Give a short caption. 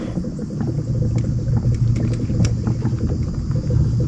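A small crappie splashing at the surface and water dripping as it is reeled in and lifted out of the lake.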